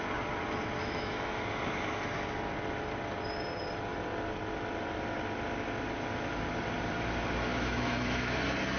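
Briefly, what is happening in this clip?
Engine and road noise heard inside the cab of a heavy vehicle driving in slow traffic.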